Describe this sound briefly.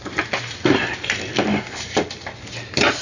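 Scattered light clicks and taps of small toy parts and a glue gun being handled and set down on a tabletop, with a few faint bits of voice.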